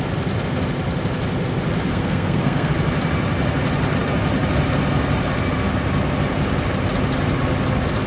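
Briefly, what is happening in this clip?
Cabin running noise of a Nissan Diesel Space Arrow RA coach's inline-six turbo diesel with torque-converter automatic, cruising at highway speed: a steady engine drone under a high turbocharger whistle that slowly rises and falls with the load.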